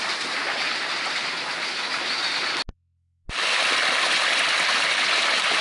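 Steady rush of a rocky jungle stream; after a short gap of silence about two and a half seconds in, a louder gush of water as a three-inch PVC penstock pipe with about 125 feet of fall shoots a solid column of water onto the rocks.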